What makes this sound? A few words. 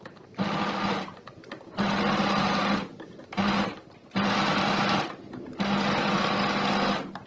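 sewing machine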